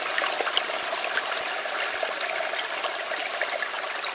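A stream flowing: a steady rush of running water with small splashes.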